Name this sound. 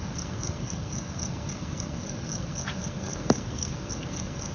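cricket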